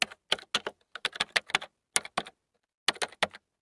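Typing on a computer keyboard: quick runs of key clicks, with a short pause a little past halfway.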